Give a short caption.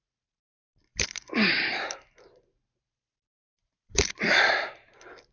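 A man breathing out hard, with effort, during single-leg dumbbell deadlifts.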